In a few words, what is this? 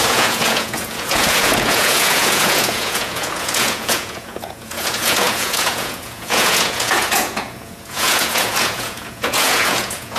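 canvas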